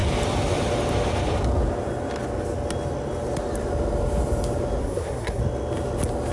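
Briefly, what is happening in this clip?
A motor-driven machine running steadily with a low rumble and a constant hum.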